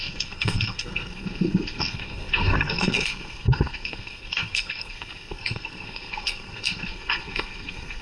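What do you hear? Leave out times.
Underwater ambience over a rocky reef heard through a camera's waterproof housing: an irregular crackle of sharp clicks.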